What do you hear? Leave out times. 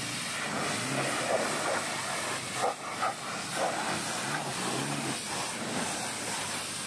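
High-pressure washer jet spraying water onto a car's panels and wheels: a steady, loud hiss with spattering that shifts as the jet moves over the bodywork.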